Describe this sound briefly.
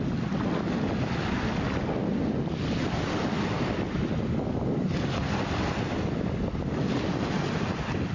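Small waves breaking and washing up a sandy shore.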